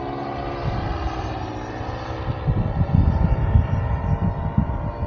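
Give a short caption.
Paramotor engine and propeller of a powered paraglider in flight, a steady drone with a slightly wavering pitch.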